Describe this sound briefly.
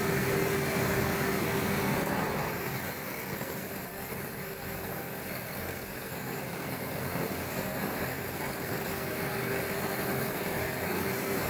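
Felt-hat finishing machines running.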